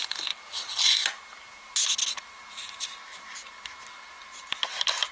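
Curtain being pushed aside from a window: fabric rustling and scraping with sharp clicks, in three short bouts, the last a cluster of clicks near the end.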